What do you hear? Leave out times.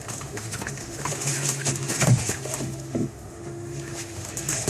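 Water splashing and trickling in a twin tub washing machine's tub over a steady hum, as the machine is tested with water for leaks at the resealed gearbox.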